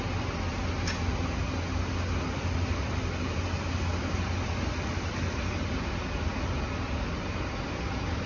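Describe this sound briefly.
Steady low rumble with a faint hiss: outdoor urban background noise.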